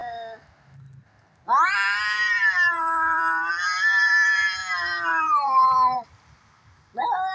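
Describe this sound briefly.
Domestic cat caterwauling in a fight.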